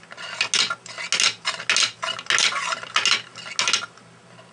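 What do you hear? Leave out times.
Plastic Geneva-type indexing mechanism turned by hand.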